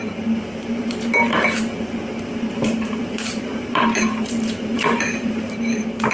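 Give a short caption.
Metal kitchen utensils clinking and knocking at irregular intervals, about half a dozen sharp clicks, over a steady low hum.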